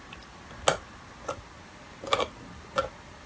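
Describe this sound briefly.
Dog gnawing and mouthing a toy ball, its teeth making irregular sharp clicks and taps on the ball.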